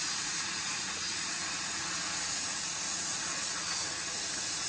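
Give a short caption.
Plasma cutter cutting steel bar stock: a steady high hiss of the air-driven cutting arc, running without a break.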